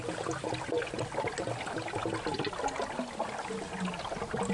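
Water running by gravity from a reservoir down a hose and PVC pipe into a PVC trough, just after the ball valve is opened. It comes as an uneven run of many small pops and splashes.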